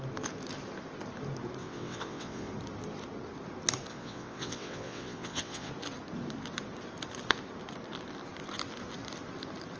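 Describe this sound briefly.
Fingers picking and scratching at a parcel's plastic wrap and tape.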